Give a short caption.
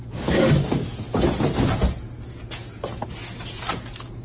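Long cardboard shipping box being opened and handled: flaps rustling and scraping, with scattered knocks and thumps.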